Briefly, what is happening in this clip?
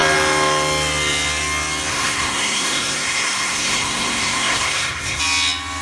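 Sliding table saw ripping a thick 50 mm board.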